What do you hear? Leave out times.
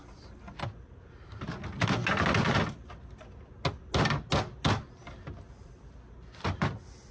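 Metal parts and hand tools clattering and knocking against a table while a DVD player is dismantled by hand.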